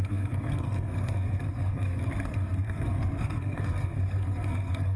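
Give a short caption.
Steady, loud low rumble of a bicycle riding along a street, picked up by a GoPro camera mounted on the bicycle's seat post.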